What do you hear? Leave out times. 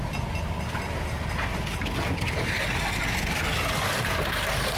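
Outdoor traffic sound dominated by small motorcycle engines.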